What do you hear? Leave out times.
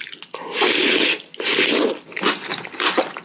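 Close-miked eating sounds.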